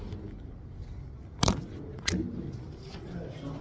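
Two sharp knocks about two-thirds of a second apart, over a low background murmur.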